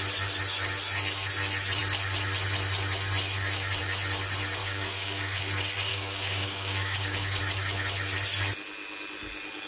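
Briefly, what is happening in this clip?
Handheld rotary tool with a small white abrasive bit grinding ejection pin marks off a plastic model-kit part: a steady motor whine with a gritty grinding hiss.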